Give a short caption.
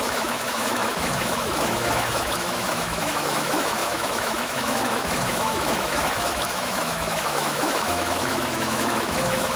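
Water gushing steadily from a fountain spout and splashing, an even, unbroken rush.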